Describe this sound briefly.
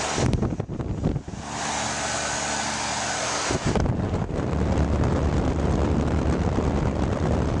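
1980s Carrier Round One heat pump outdoor unit running: a steady rush of air from its fan over a low, even hum.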